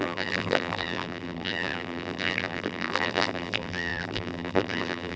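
Wind and water washing around in shallow sea, with a run of short, high calls falling in pitch, one roughly every half-second to second.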